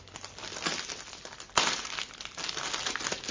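Crinkling packaging from a cross-stitch kit, handled and unfolded in irregular crackles, with one sharper crack about halfway through.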